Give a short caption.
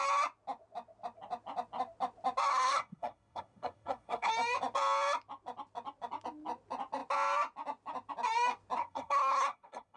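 Chickens clucking in a coop: a steady run of short calls.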